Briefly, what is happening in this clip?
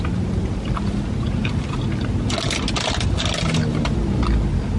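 Biting into and chewing a crusty breakfast biscuit sandwich.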